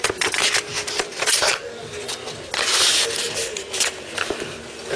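Sheets of printed exam paper rustling and crackling as pages are handled and turned, in a run of short scrapes over the first couple of seconds, with another rustle about three seconds in.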